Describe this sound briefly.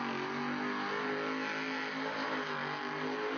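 The Madusa monster truck's supercharged V8 revving as the truck spins donuts in the mud, its engine note rising and falling over and over.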